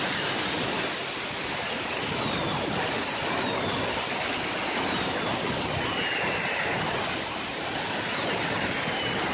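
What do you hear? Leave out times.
Jetcat P-20 micro gas turbine running at high speed, about 250,000 rpm: an even rushing jet noise with faint high whine tones that glide down in pitch.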